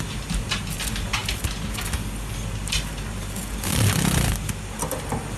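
A zebra finch shaking out its damp feathers after a bath: a brief rustling flurry about three and a half seconds in, lasting about half a second, among faint scattered ticks.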